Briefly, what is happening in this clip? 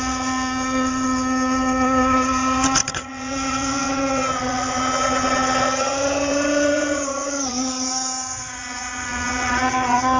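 Small gasoline two-stroke engine of a radio-controlled gas mono-hull racing boat running at high revs as a steady high-pitched whine.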